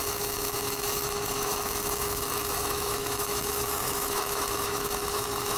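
Stick-welding arc from a 6010 electrode at 90 amps, burning steadily and crackling during a vertical-up hot pass on steel plate, with a steady hum underneath.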